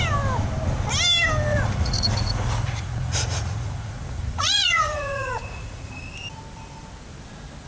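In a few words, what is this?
kitten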